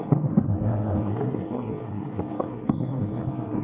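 Fireworks bursting in the distance: a run of booms and cracks, one sharp a few tenths of a second in and the loudest about three seconds in, over a steady low rumble.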